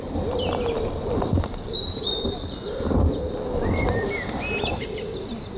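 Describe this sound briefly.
Small birds chirping and calling in short high notes, with a couple of brief soft knocks.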